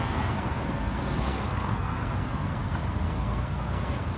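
Airbus A320-216's CFM56 turbofan engines, a steady deep jet rumble as the airliner passes overhead after departure, easing off slightly.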